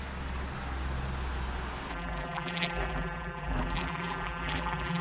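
Road traffic on a wet street: a steady low rumble, with tyre hiss swelling around the middle as a car goes by and an engine drone coming in near the end.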